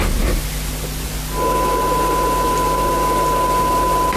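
A steady 1 kHz test tone over faint receiver hiss, starting about one and a half seconds in. It is the test set's modulated signal as received and demodulated by the CB radio, as used for a SINAD sensitivity measurement. A faint rustle at the start and a short click near the end.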